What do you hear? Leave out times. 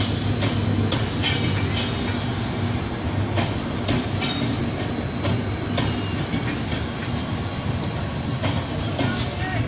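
Passenger coaches of an express train rolling past close by: a steady rumble of wheels on rail, with irregular sharp clicks and clacks as the wheels cross rail joints.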